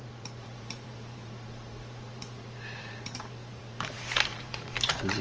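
Computer keyboard keystrokes and mouse clicks: a few isolated clicks, then a quick run of typing near the end, over a steady low electrical hum.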